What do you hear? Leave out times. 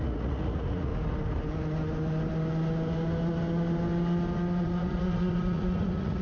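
Onboard sound of a Club100 kart's Rotax Max 125cc two-stroke engine at racing speed.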